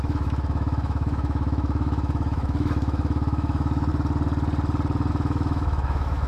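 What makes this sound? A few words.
motorcycle engine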